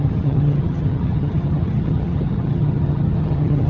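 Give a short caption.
Steady low road and engine noise inside a car cruising on a motorway, with a faint steady hum under the rumble.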